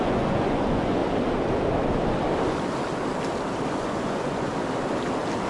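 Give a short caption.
Whitewater rushing over a river play wave.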